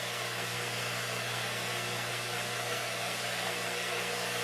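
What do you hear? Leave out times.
Sears Craftsman 12-inch radial arm saw running steadily with a dado blade fitted, cutting rabbets for tenons on the ends of wooden hive-frame top bars. A steady motor hum and blade noise with a couple of brief dips.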